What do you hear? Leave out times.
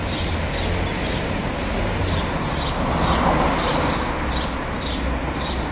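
Birds chirping in many short, high calls scattered throughout, over steady low outdoor background noise that swells a few times.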